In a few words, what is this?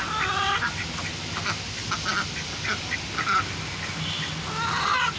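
duck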